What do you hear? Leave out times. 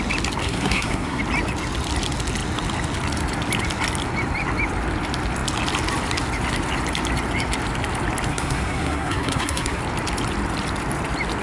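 Mute swans and their cygnets dabbling and feeding at the water's surface: many small bill clicks, nibbles and splashes, with soft waterfowl calls now and then.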